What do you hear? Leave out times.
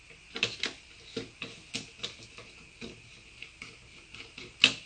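Irregular light clicks and knocks of a small screwdriver and the gel blaster rifle's parts being handled while its small self-tapping screws are taken out.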